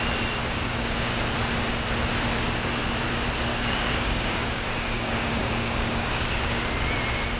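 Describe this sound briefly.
Radio-controlled model airplane in flight, heard from a camera on board: the motor and propeller run steadily with a high whine that wavers gently in pitch, under a constant rush of wind noise.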